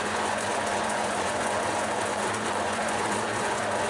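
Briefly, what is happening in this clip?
Electric countertop blender running steadily, grinding falsa berries with water into a seedy pulp.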